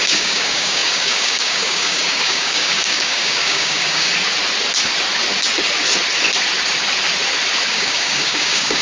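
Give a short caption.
Kitchen knife slicing a raw peeled potato into long strips against a wooden board, with irregular sharp clicks and taps as the blade cuts through and meets the board, over a steady background hiss.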